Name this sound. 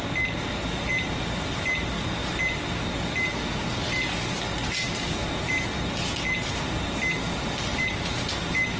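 cardiac monitor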